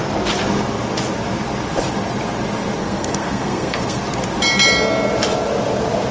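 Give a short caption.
Commercial kitchen ambience: a steady hum like a ventilation hood or fan.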